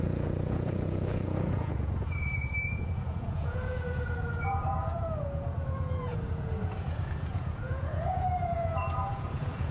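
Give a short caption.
Motorcycle engine of a passenger tricycle running steadily under way.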